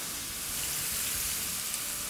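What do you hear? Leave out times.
Marinated chicken pieces sizzling in hot oil in a frying pan as they are laid in with tongs.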